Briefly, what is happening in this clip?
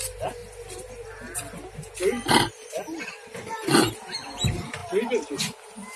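Macaques calling.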